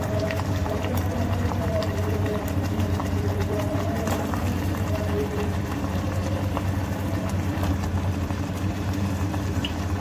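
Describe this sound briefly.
Tomato masala simmering in a clay handi, with a steady low hum underneath.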